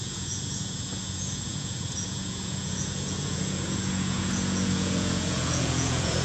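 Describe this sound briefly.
Steady high-pitched insect drone of the outdoor background.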